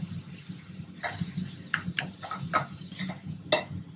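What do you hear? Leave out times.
Metal spoon stirring and scraping a spiced potato sandwich filling in a metal vessel.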